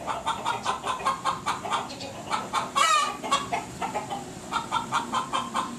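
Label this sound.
chicken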